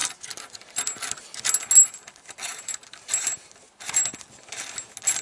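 Rocker arm and its fastener on the cylinder head of a 1991 Tecumseh 5 hp overhead-valve engine clinking and rattling as they are spun loose by hand: irregular short metallic clicks, the loudest about two seconds in.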